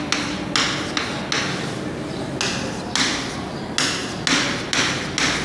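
Chalk tapping and scratching on a blackboard as numerals are written: about a dozen short, sharp taps, roughly two a second, a few drawn out into brief scratchy strokes.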